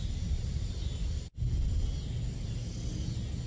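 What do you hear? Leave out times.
Steady chorus of crickets and other night insects, with a low rumble underneath.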